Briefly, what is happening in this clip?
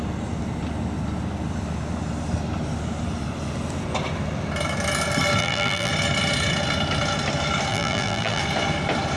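Train running along the line: a steady mechanical running sound with several held tones and a few sharp clicks.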